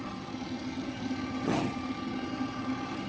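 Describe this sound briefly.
Incubator door unlatched and pulled open.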